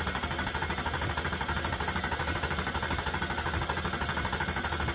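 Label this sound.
engine starter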